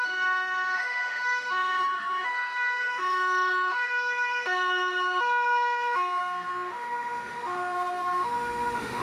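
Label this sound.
siren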